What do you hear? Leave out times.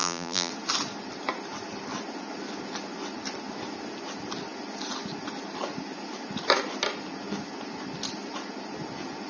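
Crisp crunches and mouth clicks of raw onion and a fresh green chilli being bitten and chewed.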